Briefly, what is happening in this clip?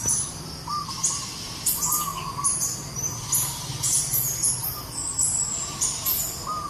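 Birds chirping and calling.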